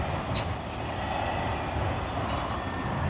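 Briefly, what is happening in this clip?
Steady low rumble of a double-stack intermodal freight train's cars rolling past on the track.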